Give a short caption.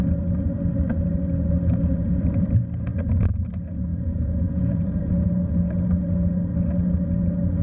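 Ride noise from a moving bicycle: a steady humming drone whose pitch drifts slowly, over a constant rumble of tyres and wind. A few sharp clicks or knocks break through at scattered moments.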